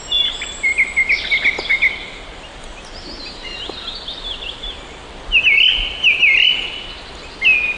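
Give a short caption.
Songbirds singing.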